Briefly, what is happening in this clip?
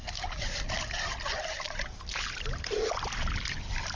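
A cooking pot being rinsed in the shallows of a loch: water sloshing, trickling and splashing in irregular strokes, with some wind rumble on the microphone.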